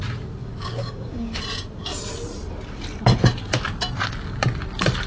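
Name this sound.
dishes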